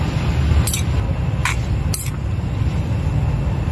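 A few sharp clinks of metal utensils, chopsticks against a small frying pan and a spoon against a steel bowl, over a steady low rumble.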